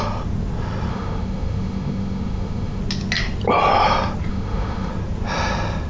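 A man breathing hard through his mouth, four breaths, the loudest about three and a half seconds in, as he pants from the burn of Carolina Reaper chilli. There are a couple of light clicks just before the loudest breath, and a steady low hum runs underneath.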